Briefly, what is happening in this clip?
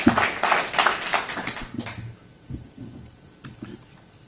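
Audience applauding.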